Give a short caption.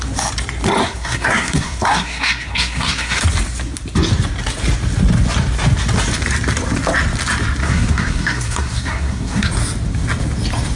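Puppies playing, with scattered short dog sounds and scuffling over a steady low hum.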